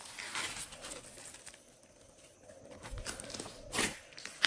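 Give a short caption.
Glossy slime being pressed, kneaded and stretched by hand, with irregular sticky crackles and pops.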